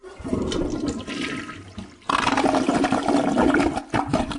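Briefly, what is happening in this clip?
A toilet flushing.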